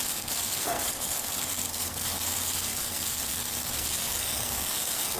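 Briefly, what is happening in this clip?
Arc welding on a car's exhaust piping.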